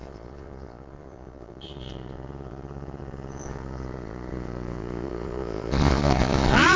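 Motorcycle engine running at riding speed, heard from on the bike, its note rising slightly in the middle as it picks up speed. Near the end a much louder sound cuts in suddenly, with a pitch that bends up and down.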